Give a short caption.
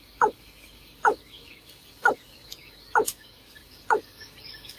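Watercock calling.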